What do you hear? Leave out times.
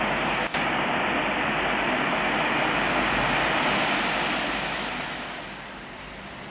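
Rain falling steadily in a thunderstorm, a dense even hiss of drops on a swimming pool's water and the surrounding paving.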